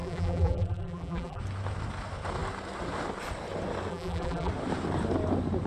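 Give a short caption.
Skis sliding and scraping over packed piste snow, mixed with wind buffeting the helmet camera's microphone, over a low steady hum.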